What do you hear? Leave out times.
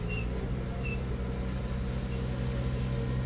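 Diesel engine of heavy earthmoving machinery running under load.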